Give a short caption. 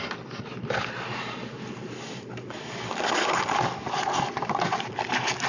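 Foil-wrapped trading card packs and a cardboard hobby box being handled as the packs are pulled out.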